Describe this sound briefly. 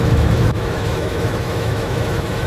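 Steady low drone of a boat's marine diesel engine, with a faint steady hum on top and a rush of water and wind.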